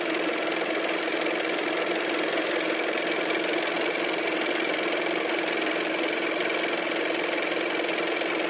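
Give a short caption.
Old film projector running, a steady mechanical whir and clatter that does not change.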